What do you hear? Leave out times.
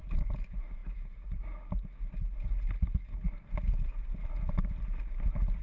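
Helmet-camera sound of a downhill mountain bike ridden fast over a dirt forest trail: wind rushing over the microphone with a constant low rumble, and the bike rattling and knocking over bumps and roots.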